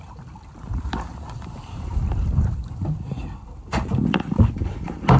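A fish being landed in a landing net on a boat: rustling, rumbling handling noise, then several sharp knocks as the net comes over the gunwale onto the deck, the loudest near the end.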